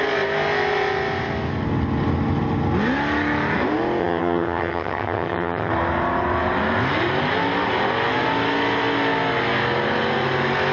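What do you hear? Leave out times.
Drag-racing cars' engines revving and accelerating hard off the line, loud throughout, the pitch sweeping up and falling back again and again.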